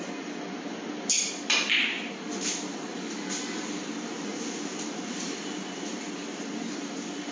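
A snooker cue strikes the cue ball about a second in. Half a second later comes a sharp click of ball on ball, then a couple of lighter knocks as the balls run on. A steady hum of the hall lies underneath.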